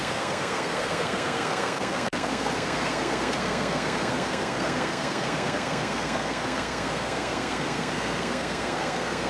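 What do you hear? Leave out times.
Steady, loud noise of fish-processing machinery and running water on a factory ship's processing deck.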